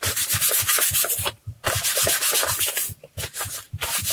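Rag wiped back and forth over the plastic engine housing of a petrol brushcutter, in quick scrubbing strokes that pause briefly twice.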